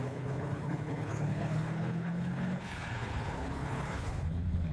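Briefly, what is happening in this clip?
A run of performance cars accelerating hard away one after another, each engine revving up and dropping back at gear changes. First comes a widebody Nissan 350Z's V6.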